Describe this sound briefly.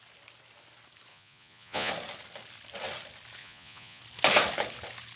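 Darksword Armory Carpathian steel sword chopping and stabbing into a galvanized steel trash can full of water: a string of sharp metallic hits at irregular intervals, about fifteen in all.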